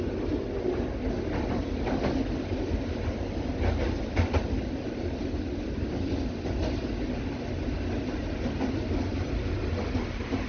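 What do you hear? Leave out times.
Konstal 105Na tram running along the track, heard from inside the passenger car: a steady low rumble of wheels and running gear, with a few sharp knocks as the wheels pass rail joints.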